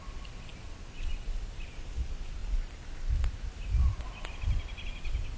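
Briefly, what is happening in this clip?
Low outdoor rumble picked up by a trail camera's microphone.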